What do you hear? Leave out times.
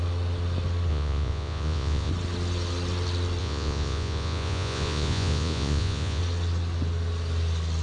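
A motor vehicle's engine running steadily under way, heard from aboard.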